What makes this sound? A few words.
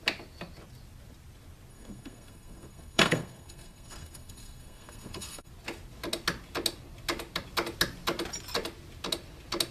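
hand tools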